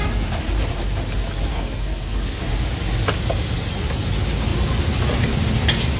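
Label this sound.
traffic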